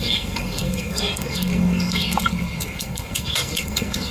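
A hand squeezing and pressing chopped banana flower in a steel bowl of cold water: faint wet squelching, then a quick run of small clicks and splashes near the end. Birds chirp faintly in the background.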